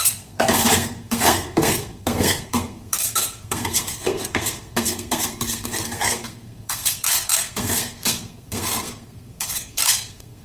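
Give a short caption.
Steel spatulas chopping and scraping frozen Sprite on a steel ice-cream cold plate.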